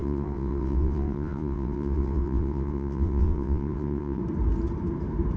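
Airliner cabin noise while taxiing after landing: a steady drone with a fixed tone, over a low rumble that rises and falls.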